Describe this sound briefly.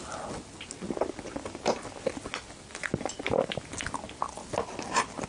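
Eating sounds close to a clip-on microphone: soft, wet chewing and lip smacks with irregular small clicks as a green cream dessert is eaten by the spoonful.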